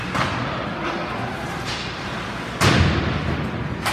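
Ice hockey play: skates and sticks scraping and clacking on the ice, then, about two and a half seconds in, a loud deep thump of a hit against the rink boards that rings on briefly.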